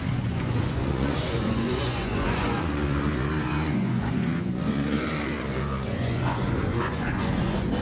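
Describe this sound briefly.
Several motocross dirt bike engines revving hard, their pitch rising and falling again and again as riders accelerate, shift and back off around the track.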